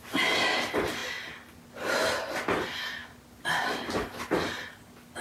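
A woman breathing hard from the exertion of repeated squats: a heavy, breathy exhale about every one and a half seconds, four in all.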